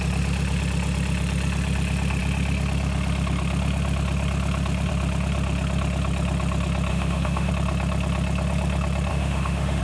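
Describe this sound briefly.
Volvo Penta 3.0L GS marine inline four-cylinder engine idling steadily.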